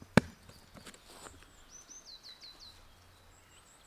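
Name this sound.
case latch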